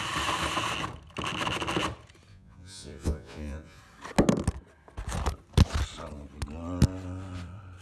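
Cordless drill with a three-inch hole saw running in a long burst and then a short one, spinning in the freshly cut hole. Then come several sharp knocks and clicks as the aluminium plug is worked out of the saw.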